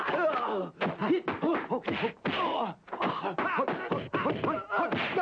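Fight-scene sound of a martial-arts film: quick punch and kick impact effects mixed with fighters' shouts and grunts, one after another without pause.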